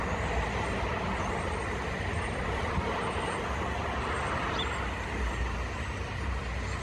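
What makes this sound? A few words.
traffic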